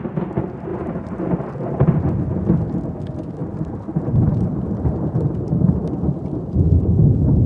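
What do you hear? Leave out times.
Thunder rolling and rumbling through heavy rain.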